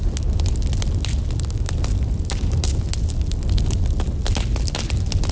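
Low steady electrical hum and hiss with scattered faint clicks and crackle: the recording's background noise before anyone speaks.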